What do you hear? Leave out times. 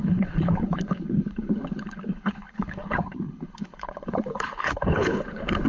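Underwater handling noise from a spearfisher's gear and a speared mullet: irregular knocks and rustles.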